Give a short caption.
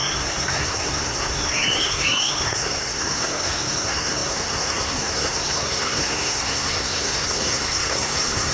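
Tropical forest ambience: a steady high-pitched insect trill over an even background hiss, with a few short bird calls.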